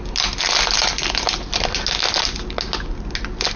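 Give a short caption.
Foil blind-bag wrapper crinkling and tearing as it is opened by hand, a run of irregular crackles.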